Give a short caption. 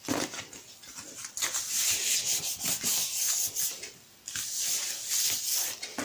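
Paper and card being glued and pressed together by hand: soft rubbing and rustling in several spells.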